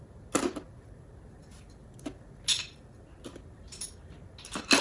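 A few short knocks and clatters as crabs and shellfish are put into the clear plastic upper tray of an electric food steamer, with a plate clinking against it; the loudest knocks come near the end.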